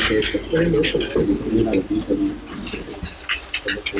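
Low murmur of voices in a classroom, with scattered light clicks from a laptop's keys or trackpad.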